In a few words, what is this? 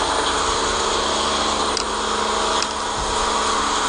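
pressure washer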